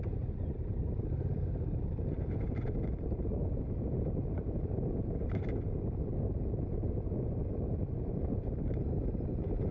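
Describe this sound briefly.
Motorcycle riding at low speed: steady wind noise on the microphone mixed with the bike's engine running.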